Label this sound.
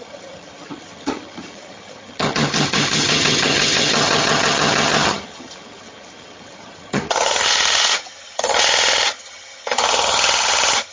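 mallet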